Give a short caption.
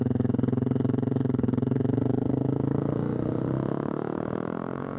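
A 2021 Husqvarna 701 Supermoto's single-cylinder engine through a Wings aftermarket exhaust, being ridden.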